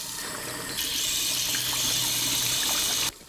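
Water running from a tap into a sink. It grows stronger about half a second in and is shut off abruptly shortly before the end.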